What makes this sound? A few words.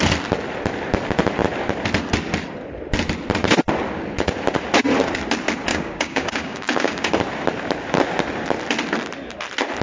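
fireworks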